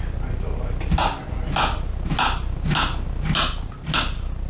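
Kitchen knife chopping pineapple on a wooden cutting board: about seven sharp knocks of the blade hitting the board, evenly spaced about one every half second, starting about half a second in.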